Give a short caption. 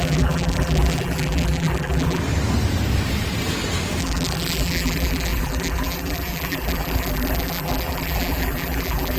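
BNSF freight train rolling past, steel wheels running on the rails with a steady rumble.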